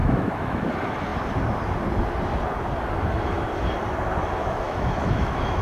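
Jet airliner's engines running with a steady roar, and a faint high turbine whine in the middle stretch.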